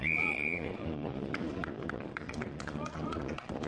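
A single short blast of a referee's whistle just after the start. It is followed by scattered voices of players and onlookers and a run of sharp clicks.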